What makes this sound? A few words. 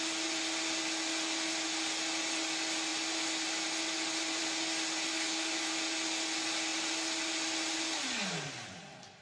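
blender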